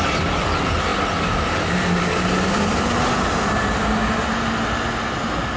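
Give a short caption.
A Zurich city tram passing close on street track: steel wheels rolling and knocking on the rails, with a steady whine.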